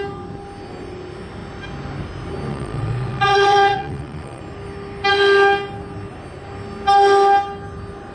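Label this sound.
CNC router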